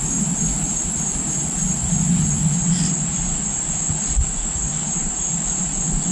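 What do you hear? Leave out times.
Insects trilling in a steady, high-pitched chorus that never breaks. A few faint clicks and rustles come through.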